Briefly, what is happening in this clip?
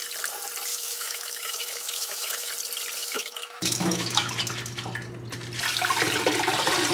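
Kitchen faucet spray running onto lettuce leaves in a stainless steel colander.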